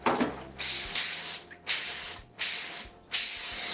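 Aerosol can of cooking spray hissing in four bursts of about half a second to a second each, sprayed onto a foil-lined baking sheet.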